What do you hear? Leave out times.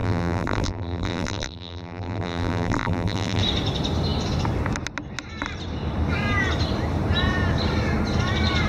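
Several birds calling.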